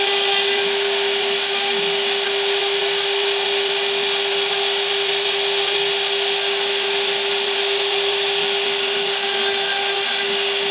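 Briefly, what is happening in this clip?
CNC router spindle running with a steady whine while its bit routs curved grooves into a wood panel, over a constant hiss of cutting.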